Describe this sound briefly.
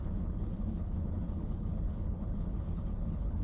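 Onboard running sound of a KiHa 40 1700-series diesel railcar under way: a steady low rumble of diesel engine and wheels on rail, with a few faint clicks of wheels over rail joints.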